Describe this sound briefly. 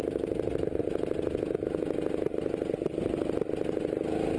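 A rental kart's Honda single-cylinder four-stroke engine, heard onboard, running hard and rising slowly in pitch along two long straights.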